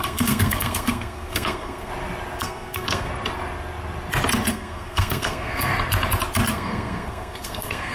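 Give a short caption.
Typing on an Azio Retro Classic (RCK) mechanical keyboard with round typewriter-style keycaps: quick runs of clicky, clacky keystrokes broken by short pauses.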